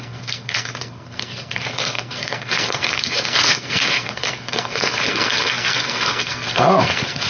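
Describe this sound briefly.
Brown paper wrapping crinkling and tearing as it is pulled off an electric guitar's neck: a continuous run of irregular rustles and crackles.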